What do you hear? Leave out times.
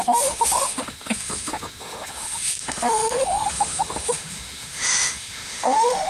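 Ameraucana hens clucking softly as they forage.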